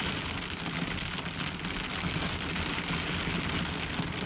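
Heavy rain falling on a pickup truck's camper shell, heard from inside as a dense, steady patter.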